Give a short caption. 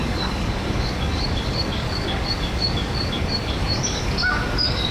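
Outdoor garden ambience.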